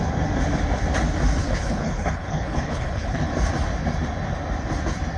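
Freight train of insulated boxcars rolling past, steel wheels rumbling steadily on the rails with a few scattered clicks.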